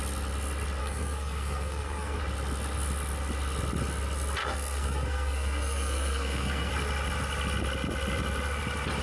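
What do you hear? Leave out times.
Two hydraulic excavators, one a Komatsu, with their diesel engines running steadily under load while digging and dumping soil. A few sharp clanks cut through the engine sound.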